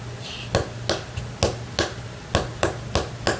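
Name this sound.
click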